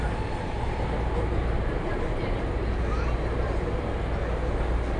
Shilin District, Taipei - Inside the MRT
Inside the MRT, from Shilin to Downtown, Sony PCM D50 + Soundman OKM II
台北市 (Taipei City), 中華民國, 1 July 2013, ~21:00